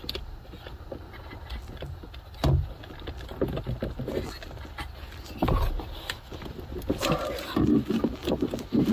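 Scattered light plastic clicks, taps and rustling as hands work a stubborn retaining clip off a 2008 Chevy HHR's turn signal switch. There is a sharp click right at the start and a few louder knocks about two and a half, five and a half and seven and a half seconds in.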